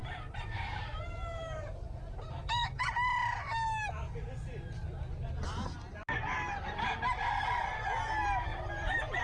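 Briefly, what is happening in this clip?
Many gamecocks crowing one after another and over each other, with some clucking, as from a yard full of caged roosters.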